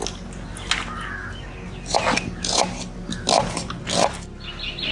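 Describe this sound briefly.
Kitchen knife chopping tomatoes and onions on a small wooden board.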